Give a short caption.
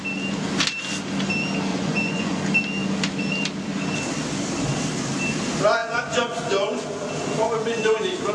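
A worker's boots, harness and gear knocking and scraping against timber and rock as he crawls through a low opening in a mine inset, over a steady low machine hum.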